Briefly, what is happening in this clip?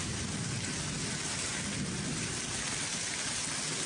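Heavy downpour: a steady hiss of rain falling on grass, gravel and a porch roof, with water streaming off the roof eaves.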